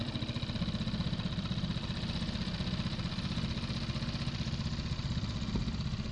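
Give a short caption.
Small boat's outboard motor running under way with a steady, strongly pitched hum.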